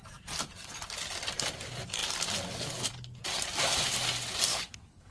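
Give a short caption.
Packaging being handled and opened.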